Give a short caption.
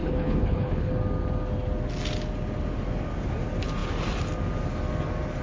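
Steady street traffic and vehicle engine noise with a constant hum, broken by a few short sharp clicks or knocks.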